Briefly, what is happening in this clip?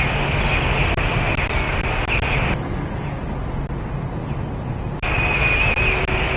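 Peregrine falcon chicks calling: two stretches of thin, wavering high cries.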